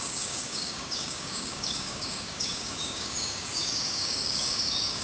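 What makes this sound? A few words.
songbird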